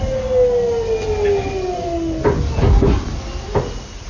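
Semboku 5000 series train's Hitachi GTO-VVVF inverter whining in a steady falling pitch as the train brakes, fading out about two and a half seconds in as it comes to a stop. A few sharp knocks and clunks from the car follow, the loudest about three seconds in.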